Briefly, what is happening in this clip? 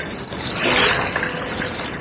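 A river running high and fast, giving a steady rushing wash.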